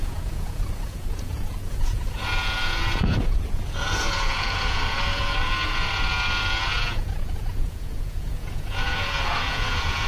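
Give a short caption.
Mini projector making a moaning noise.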